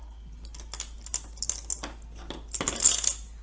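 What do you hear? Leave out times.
Small plastic counters clicking against each other and the tabletop as they are picked up and set down.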